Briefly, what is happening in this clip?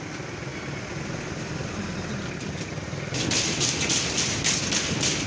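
Vehicle on the move, with steady road and engine noise.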